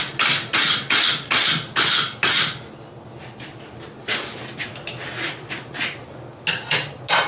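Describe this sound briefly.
Stiff wire brush scrubbed back and forth over a glowing-hot steel billet on the anvil, knocking off forge scale.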